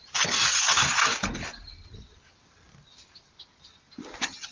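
Scraping and rustling of packed dirt and dried goose droppings being dug out of a metal awning gutter by hand, with crumbs dropping onto the awning. A burst of about a second and a half with one sharp scrape in it, a few faint ticks, then a shorter burst near the end.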